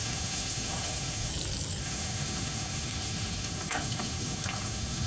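Eggs frying in butter in a small pan on a portable gas camp stove, a steady sizzle, with one sharp click about four seconds in.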